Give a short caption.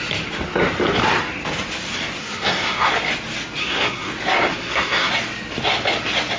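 Wooden spoon stirring dry cookie mix and softened butter in a plastic mixing bowl: irregular scraping and knocking against the bowl.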